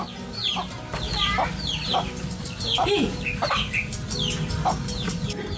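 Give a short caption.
Rice noodles being stir-fried and tossed in a steel wok, sizzling, with metal tongs clicking against the pan.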